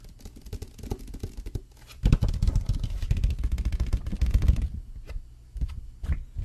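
Fingertips tapping and scratching on a blue folder held right up to the microphone. Faint scattered taps at first, a fast flurry of taps from about two to four and a half seconds in, and one loud knock just before the end.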